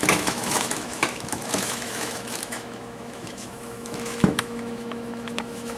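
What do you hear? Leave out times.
Crinkling and rustling as a store-bought pie crust and its wrapping are handled.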